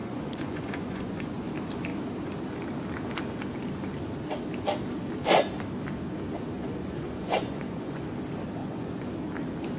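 Domestic cat eating wet food and dry kibble from a stainless steel bowl: soft, quick mouth clicks of chewing and licking throughout, with a few louder crunches, the loudest about halfway through.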